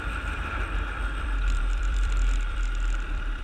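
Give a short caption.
Vehicle driving along a gravel road.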